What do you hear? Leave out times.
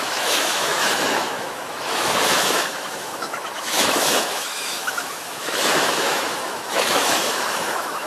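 Small waves washing up a sandy beach.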